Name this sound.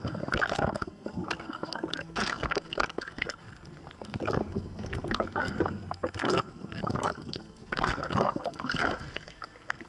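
underwater water movement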